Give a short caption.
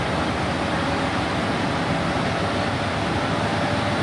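Alstom NS-93 rubber-tyred metro train running at speed between stations, heard from inside the car.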